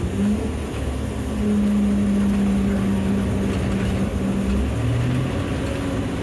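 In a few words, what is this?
truck engine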